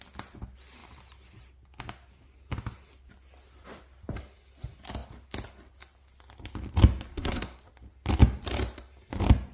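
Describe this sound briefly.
Tire plug kit reamer worked back and forth in a puncture in a flat tire's tread.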